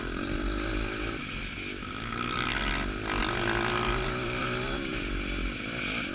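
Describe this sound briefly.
Z155 pitbike's single-cylinder four-stroke engine being ridden hard off-road, revving up and easing off again and again through the corners and straights.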